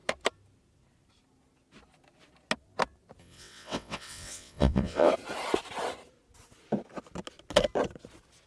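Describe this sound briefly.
A series of sharp clicks and knocks from hands handling the rear-seat interior trim of a Lexus ES300h: the fold-down armrest's storage lid and its plastic panels.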